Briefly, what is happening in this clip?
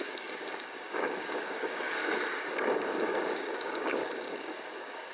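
Snowstorm wind buffeting the microphone, surging in repeated gusts, with scattered sharp ticks through it.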